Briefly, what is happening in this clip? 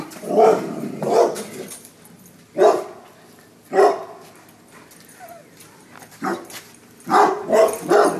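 Dogs barking in alarm at a mounted buck's head: loud single barks and quick runs of two or three, with short pauses between.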